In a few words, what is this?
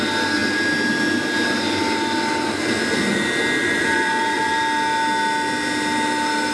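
CNC router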